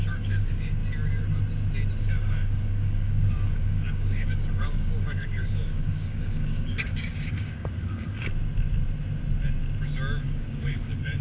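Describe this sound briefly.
Steady low rumble of a car's engine and tyres heard from inside the cabin while driving on a paved road.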